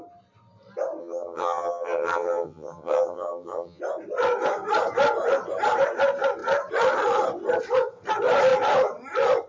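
Shelter dogs barking and howling in a kennel block. The barks start about half a second in and keep coming thick and fast, overlapping, until just before the end.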